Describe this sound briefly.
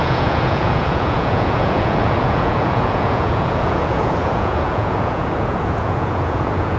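Airbus A320's jet engines running during the landing rollout, a steady broad rumble that holds even throughout.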